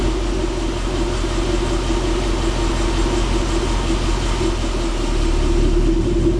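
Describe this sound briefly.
A 2011 Ford Mustang GT's 5.0-litre V8, fitted with GT500 axle-back mufflers, heard at the exhaust tip.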